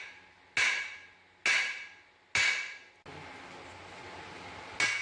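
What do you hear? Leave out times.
Sledgehammer blows ringing on the steel housing of a JCB 3D rear axle, knocking the unbolted housing sections apart.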